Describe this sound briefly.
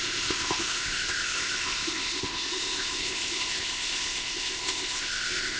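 Beef pieces searing in hot fat in an aluminium Afghan kazan pressure cooker: a steady sizzle, with the meat turned now and then with tongs.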